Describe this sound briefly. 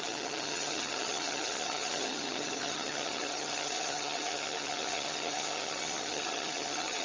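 Belt grinder running steadily while a steel knife blade is held against the abrasive belt and ground.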